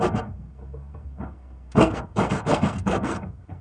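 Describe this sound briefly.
Rapid, dense scraping strokes against the washing machine's plastic tub base as a glued-on part is worked loose.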